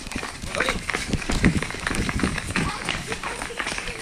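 A group of people running on a dirt road: many irregular footfalls, with indistinct voices among the runners.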